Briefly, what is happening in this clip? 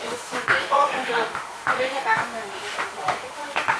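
Indistinct voices talking.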